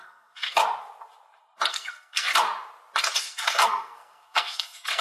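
A mesh-covered bead stress ball being squeezed by hand, each squeeze a short squishing crackle, about eight squeezes in quick succession.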